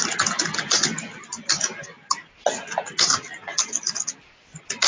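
Computer keyboard typing: quick runs of keystrokes with short pauses between them.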